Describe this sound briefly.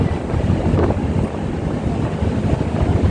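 Strong wind buffeting the phone's microphone: a loud, fluttering low rumble.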